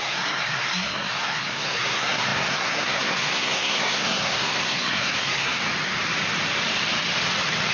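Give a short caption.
Cars passing on a slushy, snow-covered road.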